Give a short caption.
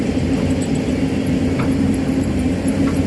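Hyundai hydraulic excavator's diesel engine running steadily under digging load with a constant low drone, as the bucket cuts into a hillside of earth and rock. A few sharp knocks of stones and dirt falling come through the engine sound.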